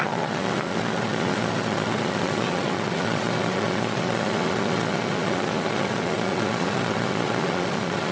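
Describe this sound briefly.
Cessna 210's six-cylinder piston engine and propeller droning steadily, heard from inside the cockpit on final approach, over a wash of cabin and airflow noise.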